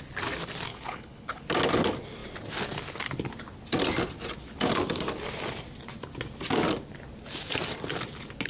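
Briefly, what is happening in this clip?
Hard bone-shaped dog biscuits clattering and crunching.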